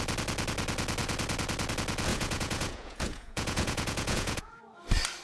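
Rapid automatic gunfire: a steady burst of about three seconds, then after a brief break two shorter bursts, cutting off sharply about four and a half seconds in. A couple of heavy thumps follow near the end.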